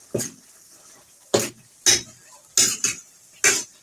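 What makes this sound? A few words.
spatula in wok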